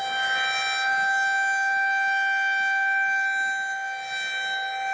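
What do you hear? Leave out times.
Federal Signal 2001 single-tone electromechanical rotating siren sounding a steady tone during a test, held at one pitch. It grows louder and softer as the horn rotates.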